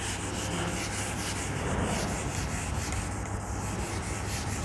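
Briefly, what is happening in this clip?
Whiteboard eraser rubbing across a whiteboard in repeated back-and-forth wiping strokes.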